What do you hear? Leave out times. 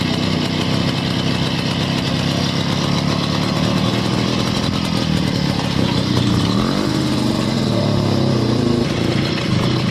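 Small ILO two-stroke engine of a Bastert light motorcycle running at idle.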